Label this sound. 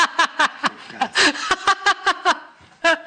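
laughter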